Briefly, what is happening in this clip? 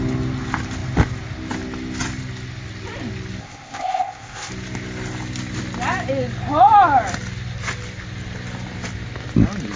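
Shovel digging into mulch and soil.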